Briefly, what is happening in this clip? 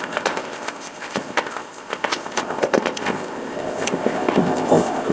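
Car driving, heard from inside the cabin: steady road noise with frequent small clicks, knocks and rattles as it rolls toward and over a railroad level crossing.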